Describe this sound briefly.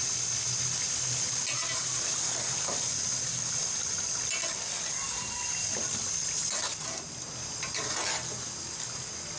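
Mutton curry sizzling and bubbling steadily in an aluminium pot, with a metal spatula scraping and knocking against the pot several times as it is stirred.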